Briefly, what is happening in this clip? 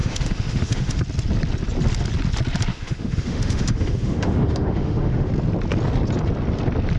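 Wind buffeting the microphone of a mountain biker's camera during a fast descent on a rough dirt trail, a dense rumble throughout. Frequent short rattles and clicks from the bike and tyres jolting over the ground.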